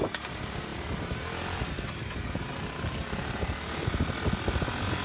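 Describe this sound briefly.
Steady low rumble of a moving motor vehicle with wind rushing over the microphone.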